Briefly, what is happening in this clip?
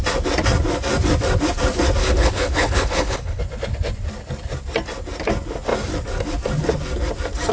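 Bamboo being worked by hand: a quick run of sharp clicks and taps.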